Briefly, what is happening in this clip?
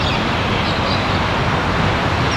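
Small birds chirping in short, scattered calls over a steady outdoor background hiss.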